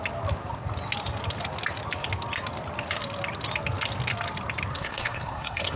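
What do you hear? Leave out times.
Thin stream of well water running from a hose and splashing onto wet stones and ground, a quick irregular patter of drips and spatters.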